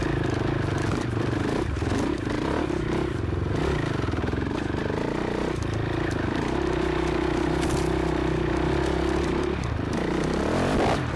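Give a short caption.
Enduro motorcycle engine running hard from on board the bike, its revs shifting up and down with the throttle, with a few knocks.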